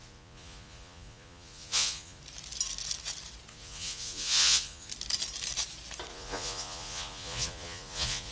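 A gloved hand tossing blanched bean sprouts in a glass bowl. There are crinkly, squishy rustles and light clicks against the glass, busiest in the second half, after a brief loud rustle about halfway through.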